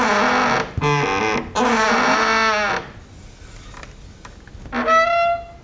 Mladinska, Maribor, Slovenia - late night creaky lullaby for cricket/5
cricket outside, exercising creaking with wooden doors inside
11 August 2012, 23:54